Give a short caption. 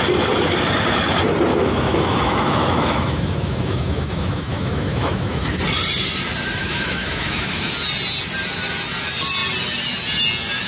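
About ten evenly spaced hammer blows on metal, each with a short ring.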